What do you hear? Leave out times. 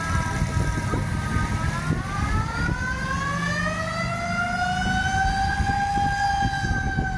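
Mechanical siren wailing.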